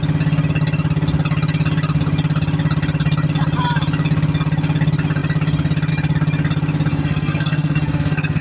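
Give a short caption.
Outrigger boat's engine running under way.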